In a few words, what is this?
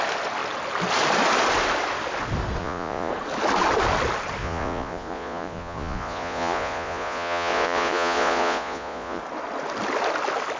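ocean waves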